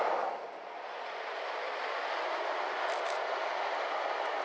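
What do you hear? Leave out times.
Class 86 electric locomotive running on its own.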